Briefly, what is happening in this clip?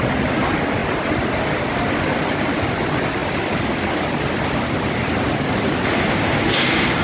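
Steady rush of splashing water from an ornamental lake's fountain and cascades, growing a little louder.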